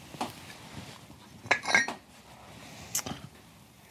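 A large glass jar being handled and opened, giving a few sharp glass clinks and knocks, the loudest a close pair about two seconds in.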